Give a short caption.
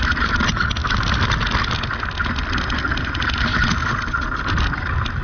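Mountain bike rolling down a rocky dirt trail, heard from a camera on the bike: a continuous low rumble from the tyres over loose stones and dirt, with frequent rattles and knocks from the bike and wind noise on the microphone.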